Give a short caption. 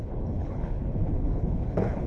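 Steady rumble of a moving train heard from inside the carriage, with a few sharp knocks standing out.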